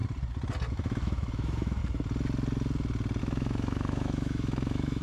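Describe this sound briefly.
Motorcycle engine running at low revs, steadily pulsing.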